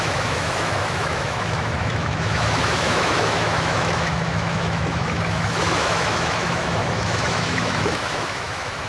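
Rushing, washing water like waves or a boat's wake, with a low steady hum under it that stops about eight seconds in.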